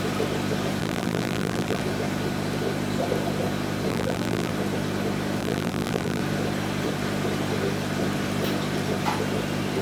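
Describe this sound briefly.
Steady low hum of a running reef aquarium's pumps and equipment.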